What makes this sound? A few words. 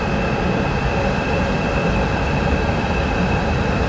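train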